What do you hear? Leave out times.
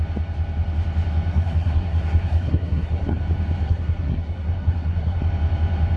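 CSX diesel locomotive idling loudly, a steady low rumble with a steady whine above it, while the cars of a passing freight train roll by with clicking wheels.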